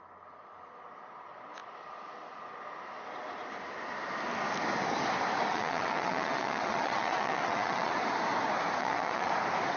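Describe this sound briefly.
ICE high-speed electric train approaching and running through at speed.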